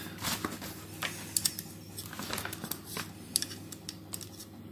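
A small screwdriver scraping and clicking along the chain groove of a steel chainsaw guide bar, picking out packed wood debris. The clicks are light, short and irregular.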